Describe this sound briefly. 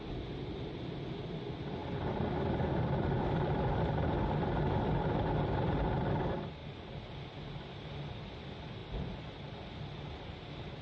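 Automatic drive-through car wash running around the car, heard from inside the cabin as a steady rush of machinery and water.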